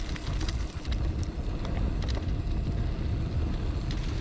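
Gravel bike coasting fast downhill on a dirt singletrack: wind rushing over the microphone and the knobby tyres rolling on dirt, with many small irregular clicks and rattles from the bike over the bumps.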